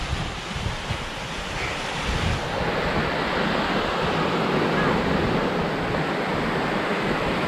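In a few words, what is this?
sea waves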